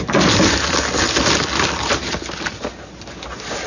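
Thin plastic wrapping and a foam sheet crinkling and rustling as they are pulled off a small server chassis by hand. There is a sharp knock about a third of a second in, and the crinkling dies down over the last second or so.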